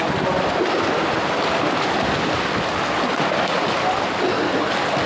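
Swimmers splashing and kicking in a pool: a steady wash of churning water with a few sharper splashes a little past the middle.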